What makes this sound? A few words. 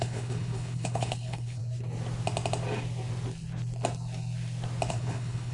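computer mouse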